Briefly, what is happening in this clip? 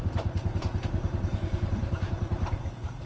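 Small underbone motorcycle's engine idling with a quick, even putter, over which come a few sharp clicks and knocks.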